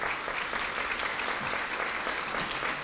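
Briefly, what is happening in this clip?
Audience applauding.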